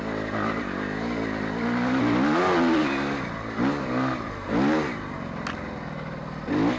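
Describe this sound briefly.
TM Racing EN 250 F enduro motorcycle's single-cylinder four-stroke engine being ridden hard, its pitch rising and dropping again and again as the throttle is opened and closed, with about a dozen loud surges.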